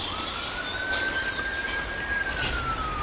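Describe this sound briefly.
Emergency-vehicle siren sounding a slow wail. Each cycle rises, holds high.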